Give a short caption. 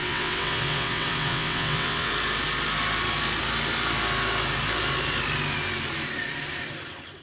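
Toy Story RC Crash Buggy's electric drive motor running loud on a bench power supply turned up far past its rated voltage.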